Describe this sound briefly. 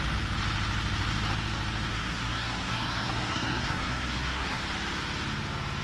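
40 hp mobile wood chipper running hard, its engine note shifting in speed a few times.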